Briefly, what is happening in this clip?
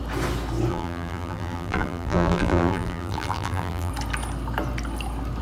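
A spoon stirring a thickening milk and cornflour mixture in a stainless steel saucepan.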